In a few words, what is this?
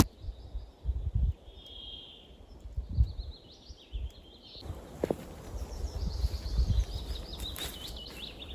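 knife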